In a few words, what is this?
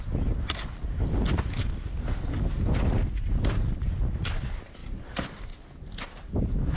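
footsteps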